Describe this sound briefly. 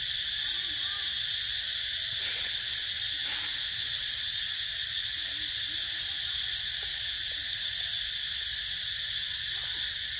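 A steady chorus of forest insects, a continuous high-pitched drone that holds an even level.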